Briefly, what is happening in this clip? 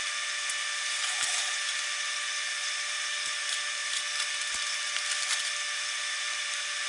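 Small metal snippers cutting through the tabs that hold panels in a thin aluminum astromech skin: scattered faint clicks and snaps, one sharper snap late on, over a steady hiss.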